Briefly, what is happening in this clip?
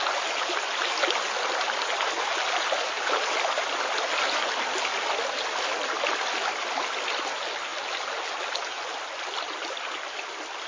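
Recorded woodland stream running.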